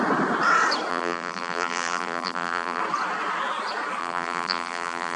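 A crow cawing against a steady rush of wind, with short high peeps repeating every second or so.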